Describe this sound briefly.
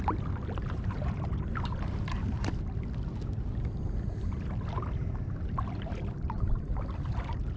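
Angler handling a rod and spinning reel in a fishing kayak: many small clicks and taps from the reel and gear over a steady low rumble.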